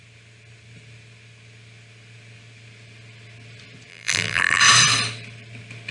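A person's loud breathy exhale, like an 'ahh' after a swallow of soda from a bottle, starting with a sharp click about four seconds in and lasting about a second; before it, near silence while drinking.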